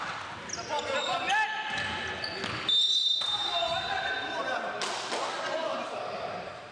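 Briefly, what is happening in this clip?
Indoor basketball game on a hardwood gym court: the ball bouncing, sneakers squeaking and players calling out, echoing in the hall.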